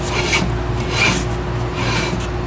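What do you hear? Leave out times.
Rear brake drum on a 2000 Mitsubishi Mirage spun by hand.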